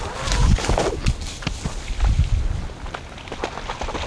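Quick, irregular footsteps and rustling on dry grass, fading away over a few seconds.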